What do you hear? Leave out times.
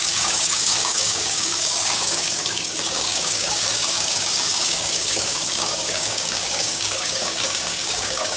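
Bath tap running steadily, the stream splashing into a bathtub filling with foamy water.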